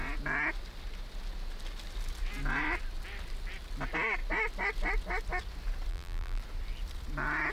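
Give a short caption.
Mallard quacking.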